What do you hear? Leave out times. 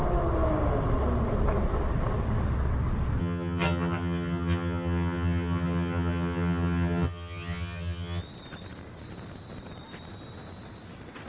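Heybike Ranger S e-bike's hub motor whining under throttle, a high tone that bends up and down with speed.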